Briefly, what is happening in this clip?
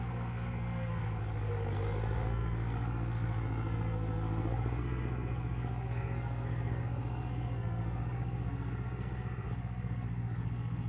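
International 544 tractor's engine running steadily under load while it drives a rear-mounted rotary tiller through the garden soil. The engine note sags briefly a few times as the load changes.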